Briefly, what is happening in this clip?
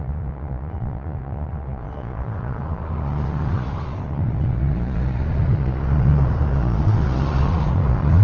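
EMD SD70ACe diesel locomotive running as it approaches slowly at the head of a loaded coal train.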